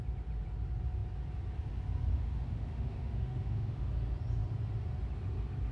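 Steady low outdoor background rumble with a faint, thin steady hum, and a faint short chirp about four seconds in.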